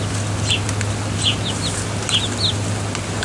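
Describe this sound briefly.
Chicks peeping.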